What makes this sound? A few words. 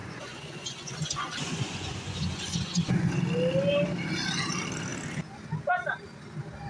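traffic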